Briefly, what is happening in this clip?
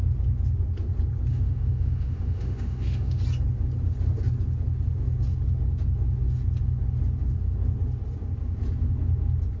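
A fishing boat's engine running steadily, a low rumble under the deck, with faint voices and short clicks or knocks now and then.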